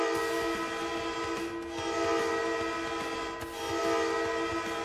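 The San Diego Gulls' hockey goal horn, an arena air horn, sounding one long steady blast that starts sharply and wavers slightly about every two seconds.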